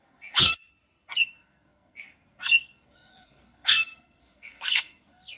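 Alexandrine parakeet calling: five loud, sharp screeches about a second apart, with fainter, softer calls between them.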